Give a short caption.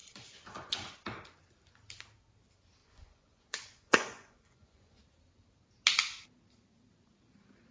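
Small plastic glitter cases clicked open and snapped shut, a dozen or so sharp plastic snaps, with short hissing stretches of glitter being shaken out between them.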